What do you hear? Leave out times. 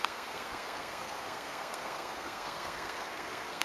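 Shallow water rippling and flowing over a sandy bed, a steady, even rushing.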